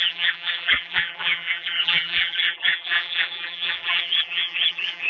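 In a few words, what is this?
puppy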